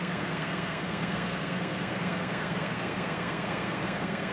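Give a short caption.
Coastal cargo ship's diesel engine running with a steady low drone over an even hiss.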